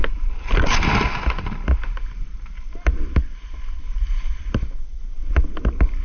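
Wind buffeting a camera microphone, with many sharp knocks and clicks of handling. About a second in there is a loud rush of fabric and air as the BASE jumper's parachute bridle and bag are pulled from the hand holding the pilot-chute assist.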